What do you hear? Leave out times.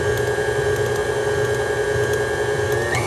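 Electric tilt-head stand mixer running steadily, beating thick cake batter in its steel bowl, with a steady motor whine.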